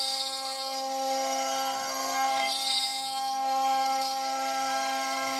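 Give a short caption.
CNC router spindle whining steadily while a small end mill cuts a hexagonal pocket into a metal part, with cutting noise under the whine.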